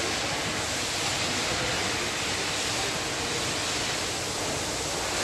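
Steady rushing air noise of a pedestal fan running, even and unbroken.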